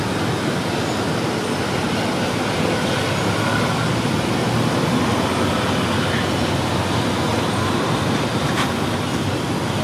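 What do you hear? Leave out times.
Steady outdoor background noise, an even hiss and rumble with no clear single source.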